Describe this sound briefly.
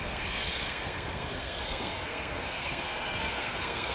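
Jet engines of a Boeing 737-300 (CFM56 turbofans) running steadily.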